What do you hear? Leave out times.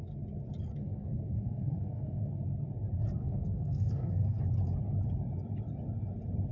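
Steady low rumble of a vehicle's engine and tyres on the road, heard from inside the cabin while driving.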